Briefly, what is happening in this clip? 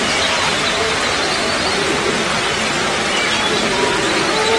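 Birds calling over a steady outdoor hiss: faint short chirps.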